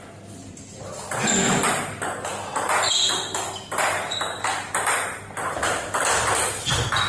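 Table tennis rally: the ball clicking off the bats and the table about twice a second, starting about one and a half seconds in after a quiet moment.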